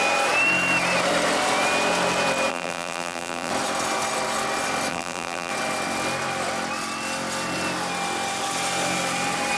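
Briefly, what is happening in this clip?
Radio-controlled scale model Liebherr 576 wheel loader working in sand: a steady motor whine that shifts a little in pitch as it drives and works the bucket.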